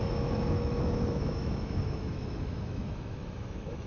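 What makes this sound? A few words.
motorcycle engine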